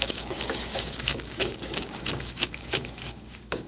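Light, irregular clicks and taps, with some rustling, from gloved hands handling small tools and screws on an outboard gearcase.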